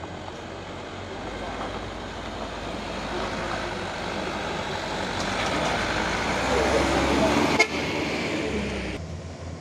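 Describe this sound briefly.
Vehicle engines labouring up a steep dirt climb.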